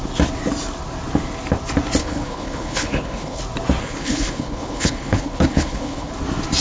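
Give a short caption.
Hands rolling Play-Doh into a long snake on a sheet of paper: palms and fingers brushing and rubbing across the paper, with irregular knocks and short scraping strokes.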